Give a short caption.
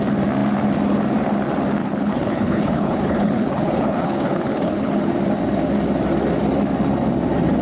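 Aérospatiale AS355F2 TwinStar helicopter in a low hover, its twin Allison 250 turboshaft engines and main rotor running steadily at flight power. The rotor and turbine noise is loud and even.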